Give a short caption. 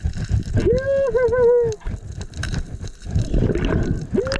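Water sloshing and gurgling around an action camera moving at and below the sea surface, with irregular knocks.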